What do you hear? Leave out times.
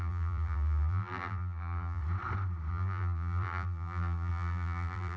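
HPI Baja 5B 1/5-scale RC buggy's two-stroke petrol engine, heard close up from its on-board camera, revving up and down again and again as the throttle is blipped and released.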